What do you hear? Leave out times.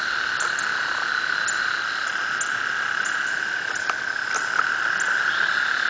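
A chorus of frogs calling from a flooded pond.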